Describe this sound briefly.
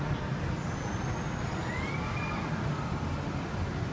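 Steady low rumble of background noise with faint voices.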